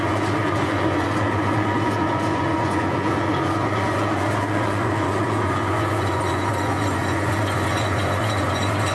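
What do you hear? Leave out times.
Weiler 878AG heavy-duty grinder running under its electric motor drive.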